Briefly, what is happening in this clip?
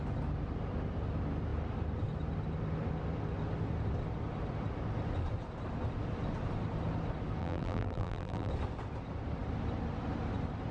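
Inside the cabin of a 2012 Gillig Low Floor hybrid bus under way: the Cummins ISL9 diesel and Voith DIWAhybrid drivetrain run with a steady, heavy road rumble.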